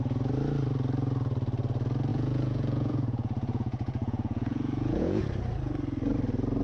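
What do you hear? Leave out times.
Off-road dirt bike engine running under throttle, its pitch dipping and climbing again several times as the rider works it up a muddy, rutted trail.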